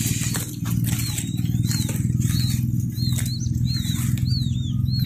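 Newly hatched quail chicks peeping: short, high, thin calls that rise and fall, a few at first and then about two a second from about a second in, over a steady low hum.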